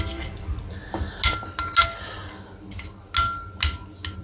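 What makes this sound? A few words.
spoon stirring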